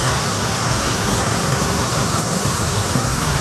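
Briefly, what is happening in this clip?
Steady rush and splash of water from a large fountain's tall central spray and smaller jets falling into its basin.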